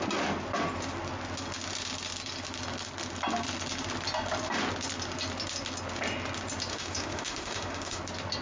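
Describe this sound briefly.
Oil heating in a frying pan, spitting with scattered pops and crackles.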